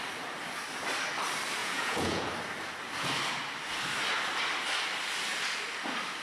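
Ice hockey play heard from rink-side: a steady hiss of skate blades scraping and carving the ice, with a few knocks of sticks and puck.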